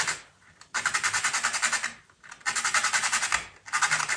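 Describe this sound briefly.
Pastel pencil being sharpened.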